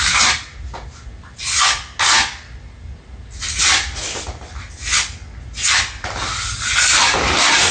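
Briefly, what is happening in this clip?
Small steel trowel scraping cement-based repair mortar into nail divots in a concrete floor and smoothing it flat.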